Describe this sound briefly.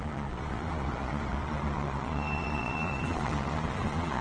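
Steady road traffic noise from cars passing on the road below.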